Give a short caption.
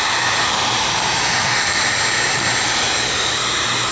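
Electric heat gun running on high, its fan blowing steadily with a thin high whine. The rush swells and fades slightly as the gun is swept back and forth over fiberglass to warm the resin and make it cure faster.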